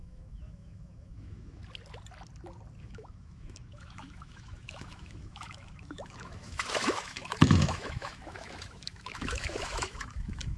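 Water splashing and sloshing beside a boat's hull as a hooked striped bass thrashes at the surface while it is played in, loudest with a heavy splash about seven and a half seconds in and more splashing near the end.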